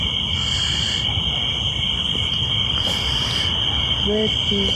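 Crickets chirring in a steady high drone over a low rumble. Near the end come two short, low hoot-like calls about half a second apart.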